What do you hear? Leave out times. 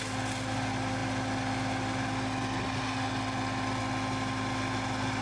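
Tractor engine driving a small PTO-powered feed and hay grinder at steady speed while dry corn stalks are fed in and shredded.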